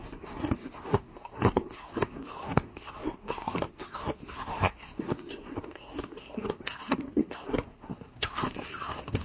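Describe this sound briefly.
A person biting and chewing mouthfuls of white ice: a dense, continuous run of crisp crunches and crackles.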